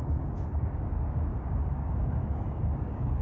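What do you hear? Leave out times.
Steady low outdoor rumble.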